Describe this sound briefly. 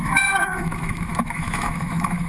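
Wind buffeting the camera microphone and bike tyres rumbling over a dirt trail at speed, a steady noisy rush.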